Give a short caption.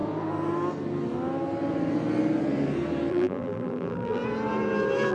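Several racing sportbike engines running at high revs, the pitch rising and falling as the bikes accelerate, shift and pass.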